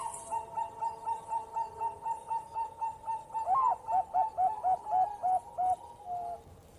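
Bangkok-line zebra dove (perkutut) singing. It gives a quick run of short cooing notes, about four a second, then a higher rising note about three and a half seconds in. A run of louder, slightly lower notes follows, ending with one longer note.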